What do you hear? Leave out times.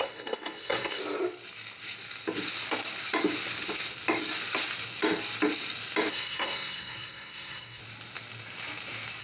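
Chopped onion, shallots, chillies and soy chunks sizzling as they sauté in oil in a metal pan, stirred with a spoon that scrapes the pan in repeated strokes.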